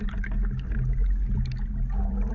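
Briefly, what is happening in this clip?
Underwater ambience picked up by an action camera in its housing: a loud, steady low rumble with a constant low hum and scattered faint clicks.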